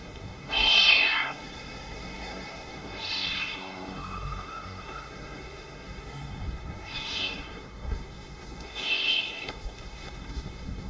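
A silver-tabby-and-white stray cat meowing repeatedly: about five short meows a couple of seconds apart, the first the loudest.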